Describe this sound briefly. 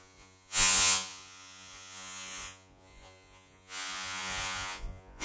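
Cordless impact wrench driving bolts down into an aluminium engine block's bearing caps.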